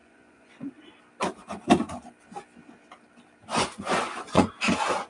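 A white cardboard box being handled and slid across a plastic table: a few short scrapes and knocks, then a longer stretch of rubbing and scraping about three and a half seconds in.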